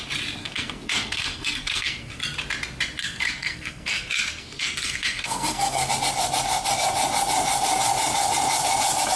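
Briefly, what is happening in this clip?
Stiff hand brush scrubbing a rusty steel lock plate under liquid in a plastic tub, with rapid back-and-forth rasping strokes.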